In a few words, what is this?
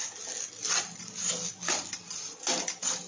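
spoon in pan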